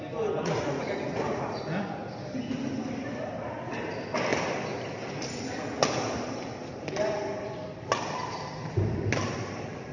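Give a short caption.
Badminton rackets hitting a shuttlecock back and forth in a fast drive rally.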